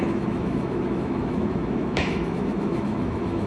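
Wax crayon rubbing back and forth on paper as a picture is coloured in, with two sharp clicks about two seconds apart.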